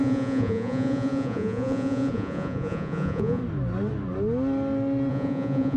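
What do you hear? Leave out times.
Lynx Boondocker RE 3700 Shorty's 850 E-TEC two-stroke engine revving hard under load in deep snow.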